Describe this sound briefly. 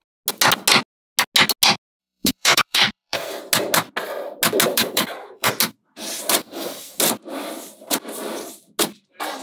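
Small magnetic balls clicking and snapping together: many sharp clicks in quick irregular clusters, with brief rattling between some of them.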